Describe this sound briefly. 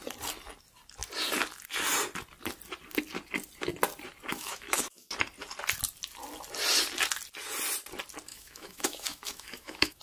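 Close-miked eating: crunchy bites and wet chewing of fried fast food, in irregular crackling bursts.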